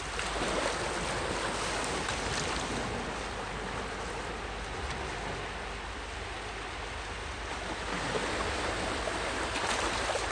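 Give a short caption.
Sea surf.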